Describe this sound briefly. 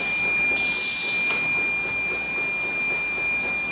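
Diaper-stacking machine running: a steady mechanical clatter under a constant high whine.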